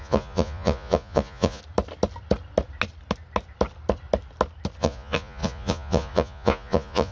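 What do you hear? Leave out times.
Pestle pounding fresh chilies in a mortar.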